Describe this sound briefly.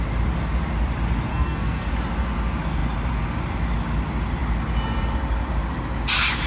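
Union Pacific diesel locomotives running with a steady low rumble.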